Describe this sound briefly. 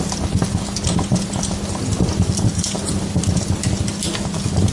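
Campfire crackling: irregular small pops and snaps of burning wood over a low, steady background.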